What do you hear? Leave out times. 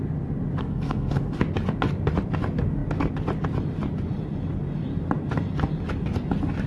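Oracle cards being shuffled by hand: a long run of small, irregular card clicks and flicks.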